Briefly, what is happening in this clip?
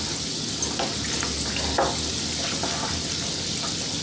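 Methi muthiya dumplings deep-frying in oil on a low flame: a steady sizzling hiss. A wooden spatula knocks lightly against the pan a few times as the dumplings are turned.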